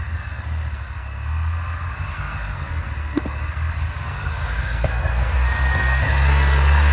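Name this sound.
car engine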